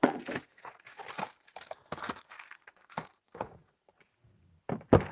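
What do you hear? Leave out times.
Rummaging through pantry shelves: a plastic bag crinkling and items being moved and knocked together in short irregular bursts.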